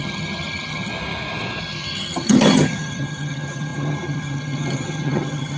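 Hot-air heat gun blowing, a steady hiss with a faint whine, while shrinking heatshrink sleeving over a coax joint. About two seconds in there is a loud clatter and the blowing stops, followed by faint handling of the cable.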